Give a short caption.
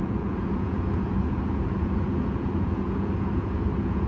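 Boeing 737 MAX 8's CFM LEAP-1B turbofan engines idling, a steady hum with a low drone, heard inside the passenger cabin while the aircraft holds before its takeoff roll.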